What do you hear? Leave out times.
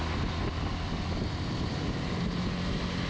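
Honda CBX 250 Twister's single-cylinder four-stroke engine running at road speed, with wind rushing over the microphone.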